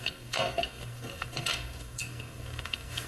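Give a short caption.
Light metal clicks and taps as a Honda CB750's polished aluminium transmission cover is worked by hand onto the engine case over its alignment dowels.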